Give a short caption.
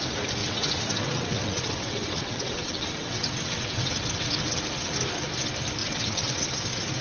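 Sliced onions sizzling steadily in hot oil over a high flame, the early stage of frying them for pulao.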